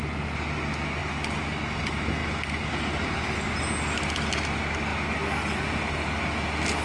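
Steady low engine drone of a docked cargo ship's machinery while its deck crane holds a lifted tank container, with a few faint clicks.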